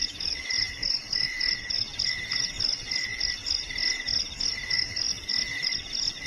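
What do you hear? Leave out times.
Insects chirping.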